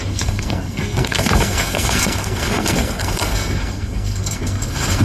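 Steady low background hum with a few sharp clicks and knocks scattered through it, the loudest about a second in and near the end.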